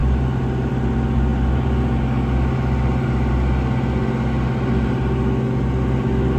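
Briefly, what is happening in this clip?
A 2016 JCB 3CX backhoe loader's four-cylinder diesel engine running steadily at low revs.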